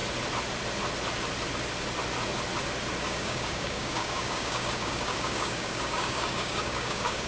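Cotton swab (Q-tip) rubbing graphite into paper to blend a pencil drawing: faint, short, scratchy rubbing strokes, coming more often in the second half.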